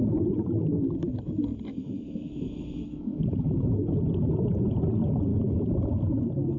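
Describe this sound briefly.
Scuba diver breathing through a regulator underwater.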